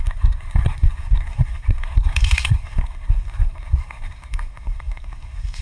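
Heavy running footsteps and gear jostling on a body-worn camera, as irregular dull thuds. An airsoft gun fires two short bursts of rapid clicking on full auto, one about two and a half seconds in and one near the end.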